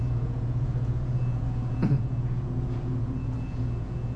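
Steady electrical hum of refrigerated display coolers and store equipment, with one brief knock about two seconds in.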